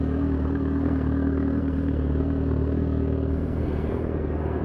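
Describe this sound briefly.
Motorcycle engine running steadily on the move.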